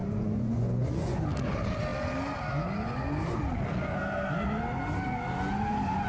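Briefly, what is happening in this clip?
Nissan Silvia S15's swapped 2JZ-GTE turbo straight-six, heard from inside the cabin while drifting: the revs rise and fall again and again with the throttle.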